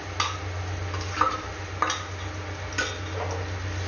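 Chopped onions sizzling in hot mustard oil in a steel frying pan, stirred with a wooden spatula. A handful of sharp utensil clicks against the pan sound over a steady frying hiss.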